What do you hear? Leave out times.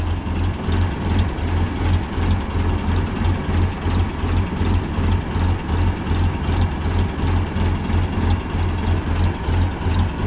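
Fishing boat's engine running with a pulsing low throb.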